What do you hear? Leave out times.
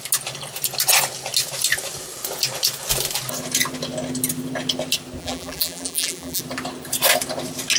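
Small round fruits being peeled by hand: scattered soft clicks and cracks of the thin shells.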